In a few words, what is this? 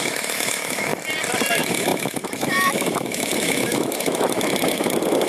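model plane engine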